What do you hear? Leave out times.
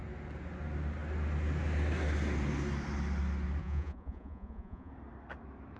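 Road traffic: a car passing on the street.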